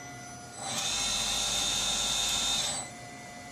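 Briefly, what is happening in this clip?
Fanuc AC servo motor driven by an A06B-6090-H006 alpha servo amplifier on a test bench, running in repeated cycles up to about 2,500 rpm.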